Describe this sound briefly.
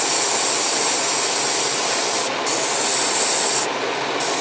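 Airbrush spraying black primer surfacer, a loud steady hiss that lets up briefly several times as the trigger is eased.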